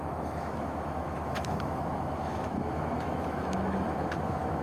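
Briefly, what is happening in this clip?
Union Pacific diesel locomotives approaching, their engines running with a low drone and wavering tones that grow louder.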